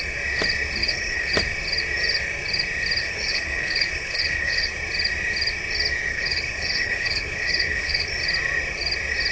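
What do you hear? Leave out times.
Night-time ambience of chirping insects and frogs.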